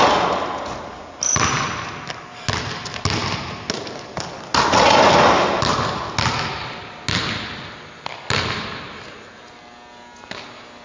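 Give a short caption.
A basketball being dribbled on a hardwood gym floor.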